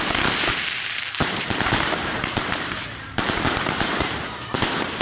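Ground fountain fireworks spraying sparks: a loud steady hiss thick with rapid crackling pops, swelling suddenly about one and a half seconds in and again about three and a half seconds in.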